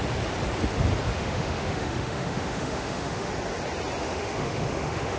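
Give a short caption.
Muddy floodwater rushing across a street in a fast torrent, a steady rushing of water.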